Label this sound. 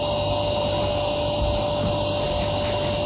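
hum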